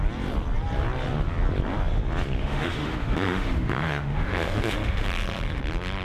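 Several motocross bike engines revving up and down as they ride through deep sand, their pitches rising and falling again and again and overlapping one another.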